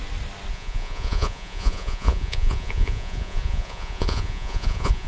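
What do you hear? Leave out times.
Hand chisel paring the edge of a small wooden block, a series of irregular short cutting strokes as shavings peel off.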